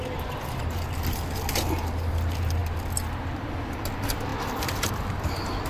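A bunch of keys jangling in hand, many light metallic clicks and rattles, over a low steady hum that is strongest in the first half.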